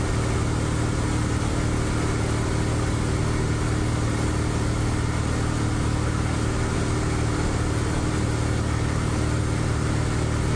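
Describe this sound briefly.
Cessna 172's piston engine and propeller droning steadily in flight, heard inside the cabin, with a hiss over the low engine hum.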